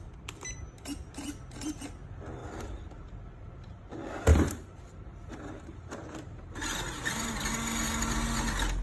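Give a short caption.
Scattered plastic clicks and knocks from a 1/14-scale RC off-road truck being handled and moved on a wooden floor.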